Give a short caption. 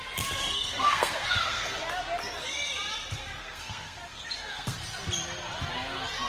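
Busy volleyball gym ambience: volleyballs thudding against hands and the hardwood floor from several courts, with sneakers squeaking on the hardwood and overlapping voices of players and spectators in a large echoing hall.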